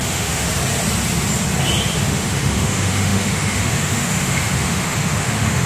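Steady outdoor background noise, a low rumble under an even hiss, with a faint short high chirp about two seconds in.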